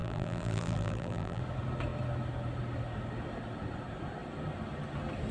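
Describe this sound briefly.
Vehicle engine running and tyre noise heard from inside the cab while driving.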